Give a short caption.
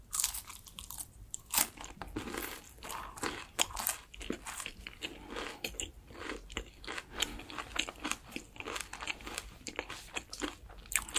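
Close-miked biting and chewing of flaky, caramelized kouign-amann pastry, with many crisp, crackling crunches coming irregularly throughout.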